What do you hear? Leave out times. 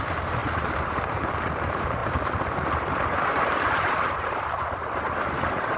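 Wind rushing over the microphone of a moving vehicle, with its engine running steadily underneath.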